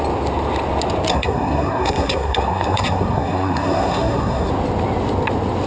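Steady low rumble of wind buffeting the climber's camera microphone, with three sharp clicks, likely climbing gear or hands and shoes on the rock, as the climber moves up.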